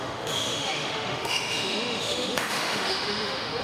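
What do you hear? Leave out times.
Badminton rally in a large hall: court shoes squeaking in short, high squeals on the mat as the players move, with sharp racket strikes on the shuttlecock.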